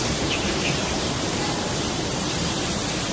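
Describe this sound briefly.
Steady rushing background noise, like running water or air.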